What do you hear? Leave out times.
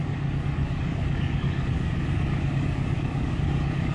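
CC206 diesel-electric locomotive hauling a container train approaching.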